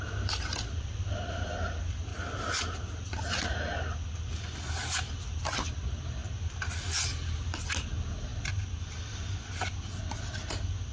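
Pokémon trading cards being flipped through by hand: faint, sharp flicks and snaps of card stock about once a second, over a low steady hum.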